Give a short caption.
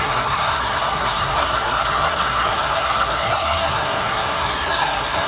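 HO-scale model diesel locomotive running on the layout, its onboard sound decoder playing a steady diesel engine sound through a small speaker.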